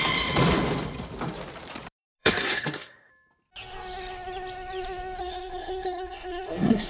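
A loud noisy burst that fades and cuts off short, then a brief silence. From about three seconds in, a small camera drone's propellers buzz at a steady pitch.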